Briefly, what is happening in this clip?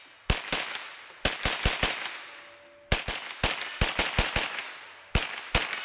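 Sterling Mk.6 semi-automatic 9mm carbine fired as fast as the trigger can be pulled, about twenty shots in quick uneven strings, each trailing off in a long echo.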